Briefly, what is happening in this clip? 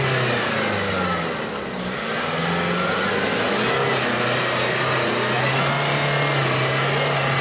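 Nissan Patrol 4x4's engine revving hard again and again, the pitch rising and falling, as it labours to drive out of a mud-filled pit.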